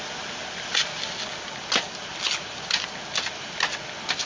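Steady rush of water churning below a concrete spillway. From about a second in, a series of sharp clicks or taps comes roughly twice a second.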